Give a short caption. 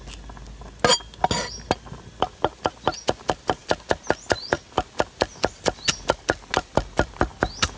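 Garlic cloves being peeled by hand on a wooden chopping board, small crackles and taps from the papery skins.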